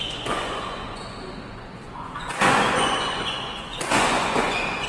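Badminton doubles rally: rackets striking the shuttlecock about five times, each sharp hit ringing on in a large hall, with short high squeaks of shoes on the court mat between the shots.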